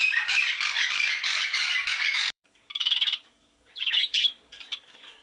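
Parrot squawking in a dense run of harsh calls that cuts off abruptly about two and a half seconds in. After a brief silence, budgerigars chirp and warble in short bursts.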